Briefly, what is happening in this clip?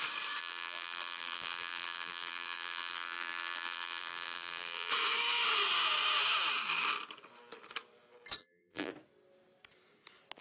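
Blender motor running continuously with a high whine, its pitch dipping briefly a few times as it churns paper scraps.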